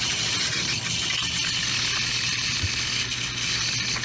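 Aerosol can of A/C evaporator foam cleaner discharging through a hose into a car's A/C condensate drain tube: a steady hiss as the foam is forced up into the evaporator.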